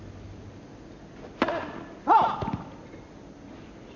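A tennis serve struck with a sharp crack about one and a half seconds in, followed under a second later by a loud shouted line call from a line judge, the loudest sound, calling the serve out as a fault.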